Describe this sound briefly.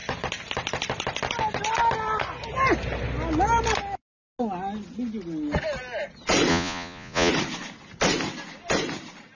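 Heavy small-arms fire: rifles shooting rapid, overlapping shots and bursts.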